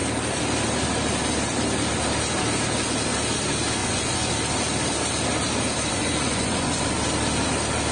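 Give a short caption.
Steady running of asphalt mixing plant machinery and diesel engines.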